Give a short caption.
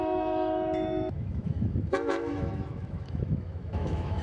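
Diesel locomotives.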